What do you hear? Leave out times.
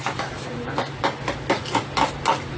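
Eating noises at a table.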